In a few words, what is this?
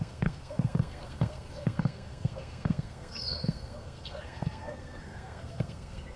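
footsteps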